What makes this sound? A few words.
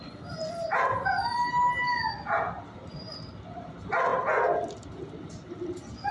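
dog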